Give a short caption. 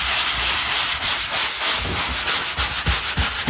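Wet drywall sanding sponge scrubbed back and forth over dried joint compound on drywall, a steady rubbing hiss with a quick, even stroke rhythm. This is wet sanding, which smooths the mud without raising dust.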